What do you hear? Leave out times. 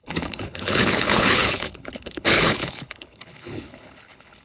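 Instant noodle soup boiling in a steel pot on a gas stove, a steady low hiss.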